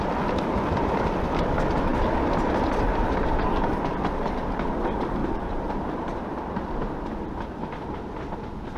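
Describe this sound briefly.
Miniature Nickel Plate Road Berkshire steam locomotive running past, its wheels clicking over the rail joints.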